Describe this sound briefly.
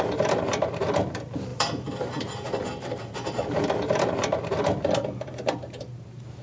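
Screwdriver backing out the mounting screws of an old motor protection relay.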